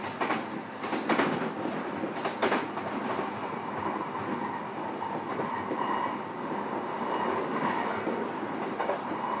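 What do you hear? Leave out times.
Inside a JR East E233-7000 series commuter train motor car running along the line: a steady rumble of wheels on rail.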